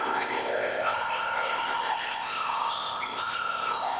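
Sounds of an indoor floorball game echoing in a sports hall: sports shoes squeaking on the hall floor, mixed with players' voices calling out.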